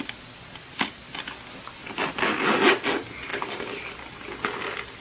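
The metal zipper of a Louis Vuitton handbag being pulled open. It makes a drawn-out rasp about two seconds in and a shorter one near the end, with small clicks from the bag being handled.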